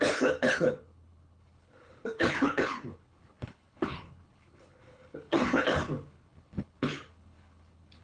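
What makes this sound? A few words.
cough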